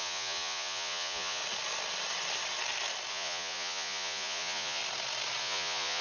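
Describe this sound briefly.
Harbor Freight Portland 14-inch corded electric chainsaw running and cutting through dead peach wood.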